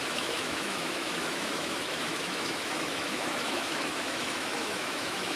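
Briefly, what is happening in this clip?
Steady rush and trickle of running water.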